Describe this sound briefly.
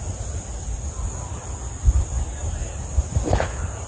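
Outdoor ambience: wind rumbling on the microphone in gusts.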